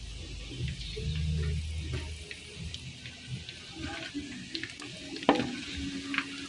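Marinated pork pieces frying in hot oil with a steady sizzle. A few sharp clicks of the spoon against the pan come in the second half.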